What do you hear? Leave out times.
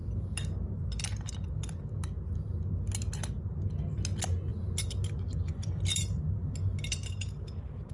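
Metal parts of a vintage Century electric fan motor being handled: scattered light clicks and taps as the motor body and its gear cover are turned and fitted.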